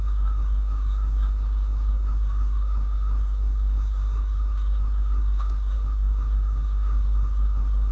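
Steady low electrical hum, with a few faint clicks of keys being typed.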